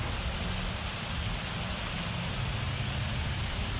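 Steady rush of runoff water pouring out of a drainage tunnel, an even hiss with a low rumble underneath.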